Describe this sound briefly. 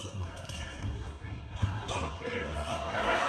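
Basketball dribbling on a hardwood gym floor during a game, with scattered shouts and voices echoing in the hall.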